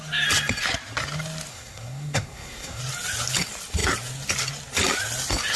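A pig grunting over and over, short low grunts about twice a second, with scattered sharp knocks and clicks.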